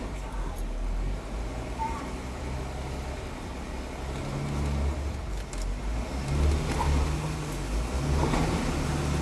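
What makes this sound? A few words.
Jeep engine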